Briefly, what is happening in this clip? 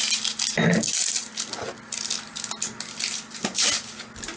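A drinking glass of rum and Coke being handled and drunk from: a run of small sharp clinks and clicks.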